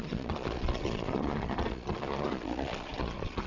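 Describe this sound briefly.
Mountain bike descending a rough dirt singletrack at speed: tyres rolling over dirt, roots and rocks and the bike rattling over the bumps, with wind buffeting the microphone, in uneven surges.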